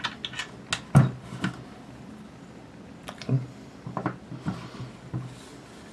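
Handling noise of rifle parts during disassembly: a quick run of sharp clicks, a heavier knock just over half a second in, then a few scattered softer knocks and taps.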